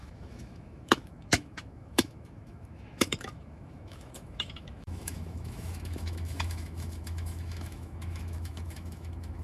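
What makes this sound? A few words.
wood stove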